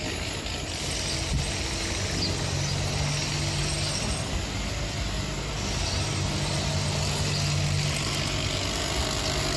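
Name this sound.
engine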